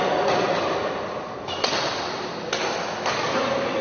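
Badminton rackets striking the shuttlecock in a fast doubles rally: about five sharp cracks a half to one second apart, each ringing briefly in the large hall.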